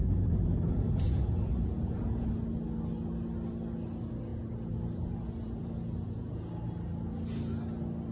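Low rumble of a subway train dying away over the first two seconds, leaving a steady low hum with a few held tones. Two short hisses come about a second in and near the end.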